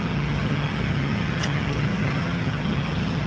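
Steady low mechanical hum, with one faint click about one and a half seconds in.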